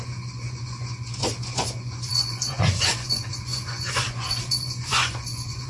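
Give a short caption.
A husky making a few short whining sounds as it plays.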